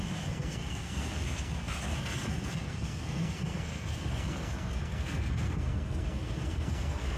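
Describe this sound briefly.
Intermodal container freight wagons rolling past steadily: a continuous low rumble of wheels on rails, with scattered short knocks as the wagons pass.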